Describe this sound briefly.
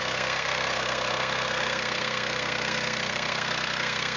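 Pressure washer running steadily, with a foam cannon on its wand spraying soapy foam: an even hiss of spray over the machine's steady hum.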